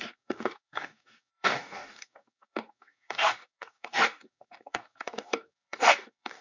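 Hands tearing open the wrapping of a box of trading cards and handling the cardboard: a series of short tearing and crinkling noises with brief pauses between them.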